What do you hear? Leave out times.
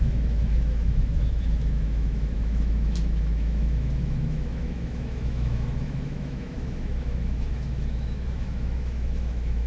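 Steady low rumble.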